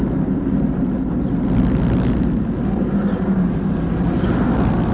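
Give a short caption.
Steady engine drone and road noise heard inside a car's cabin while driving slowly in town traffic.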